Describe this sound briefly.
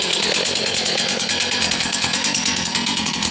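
STIHL FS 56 brushcutter's two-stroke engine being pull-started on choke: about four quick rope pulls, and on the last one it catches. It runs fast, revs up and falls back to a steady idle.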